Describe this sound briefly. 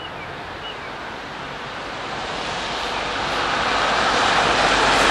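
Steam locomotive working a train of coaches up a grade.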